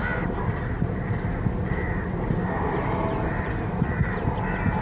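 Crows cawing repeatedly, one harsh caw about half a second in and shorter caws after it, over a low steady rumble, with a couple of sharp clicks about four seconds in.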